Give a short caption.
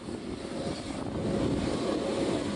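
Distant helicopters flying in formation.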